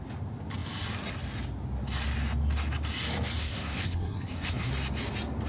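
Gloved hand rubbing and wiping across the freshly machined face of a flathead Ford flywheel, a dry scuffing that comes and goes in irregular strokes.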